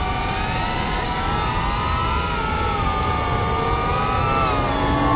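Electric motors and propellers of FPV aircraft in flight, several whines wavering up and down in pitch with throttle. The whine grows slightly louder near the end.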